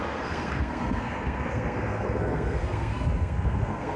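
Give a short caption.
City street traffic.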